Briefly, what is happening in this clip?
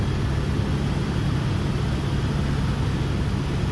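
Helicopter in flight, heard from inside the cabin: a steady, loud drone with a strong low hum and a faint high whine over it.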